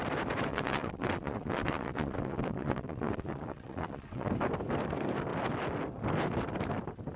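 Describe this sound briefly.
Wind buffeting the microphone in irregular gusts over a tractor's diesel engine running and river water rushing.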